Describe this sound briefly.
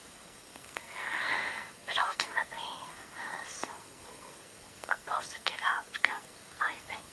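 Whispered speech: a woman whispering close to the microphone in short phrases with brief pauses, over a faint steady hiss.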